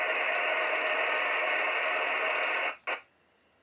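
Steady static hiss from an amateur radio transceiver receiving in single-sideband mode, with no signal on the channel. It cuts off about three seconds in, a short second burst follows, and then it is quiet.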